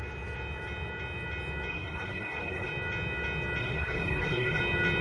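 Railroad grade-crossing warning bell ringing in quick, even dings, cutting off just before the end as the crossing signals clear after the train. Under it is a steady low rumble, and cars drive across the tracks, growing louder in the second half.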